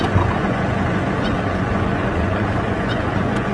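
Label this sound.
ambient noise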